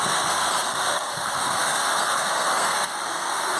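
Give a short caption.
Steady rain falling, an even hiss, with a few dull knocks now and then.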